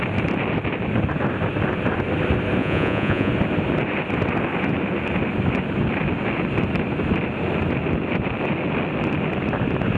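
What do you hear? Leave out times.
Wind rushing over the microphone of a moving motorcycle.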